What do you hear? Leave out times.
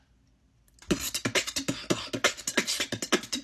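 Close-up mouth sounds of someone eating: chewing, crunching and lip smacks in irregular bursts.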